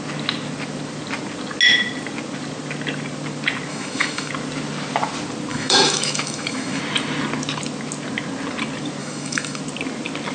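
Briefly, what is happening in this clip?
Metal spoon clinking and scraping against a plate while scooping curry and rice, with four sharp clinks.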